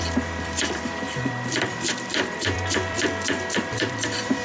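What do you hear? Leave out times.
Kitchen knife chopping cabbage on a wooden cutting board.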